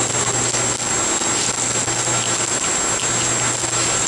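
A hand rubbing and wrestling with a cat's fur: soft rustling with many small, irregular crackling clicks, which sound staticky.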